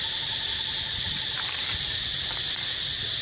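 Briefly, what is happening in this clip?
Steady high-pitched insect chorus droning without a break.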